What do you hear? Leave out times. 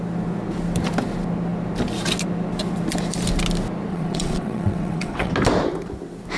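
Kitchen handling noises.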